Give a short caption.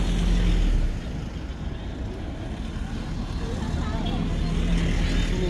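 Street traffic: motor vehicles running past a pedestrian crossing.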